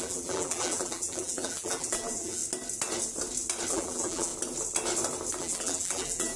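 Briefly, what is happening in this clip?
A metal spoon stirring and scraping dals, rice and curry leaves roasting in a metal kadai, the grains rattling against the pan in a continuous irregular scrape, over a steady high hiss.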